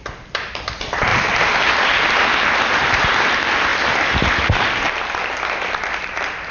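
Audience applauding: a few scattered claps grow within about a second into steady applause, which tapers off near the end. A low thump sounds about halfway through.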